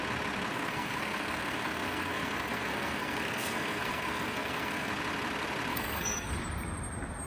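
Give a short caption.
City street traffic with a New Flyer Xcelsior articulated bus driving through, a steady engine whine over the traffic noise.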